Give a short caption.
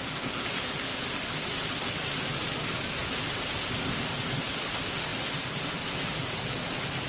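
Torrential downpour from a supercell thunderstorm pelting an asphalt road, a dense, steady hiss.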